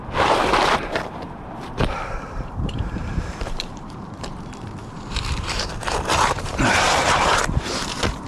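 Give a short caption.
Asphalt shingles being shifted on the roof and cut with a utility knife: rough scraping and rubbing strokes.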